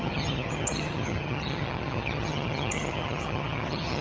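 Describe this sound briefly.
Small birds chirping, many short high calls scattered throughout, over a faint steady outdoor background.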